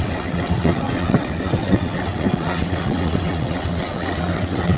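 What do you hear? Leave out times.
Pakistan Railways passenger coaches rolling past at low speed, their steel wheels clacking irregularly over the rail joints over a steady rumble, with a faint high wheel squeal.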